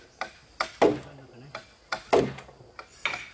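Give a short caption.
Wood being struck by hand with a hand tool.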